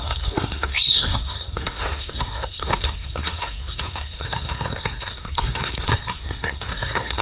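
Hooves of a grey horse and a small pony clip-clopping on a tarmac road, a quick run of sharp hoofbeats. About half a second in comes a brief high-pitched squeak, the loudest sound.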